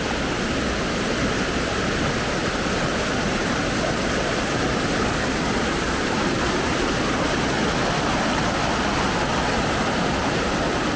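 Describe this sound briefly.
Water rushing steadily down small cascades over smooth rock, an even, unbroken roar of white water.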